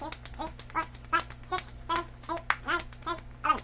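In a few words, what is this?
hand claps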